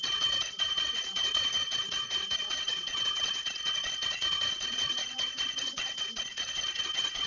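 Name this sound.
bell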